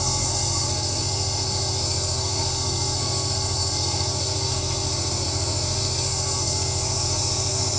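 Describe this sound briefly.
Compressor nebulizer running steadily: a low motor hum with steady tones above it, under the hiss of mist being driven through the face mask.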